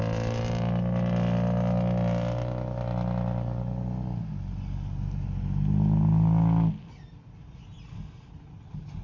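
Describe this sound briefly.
Diesel tipper truck engines with loud exhausts revving hard under load, the pitch rising and falling several times.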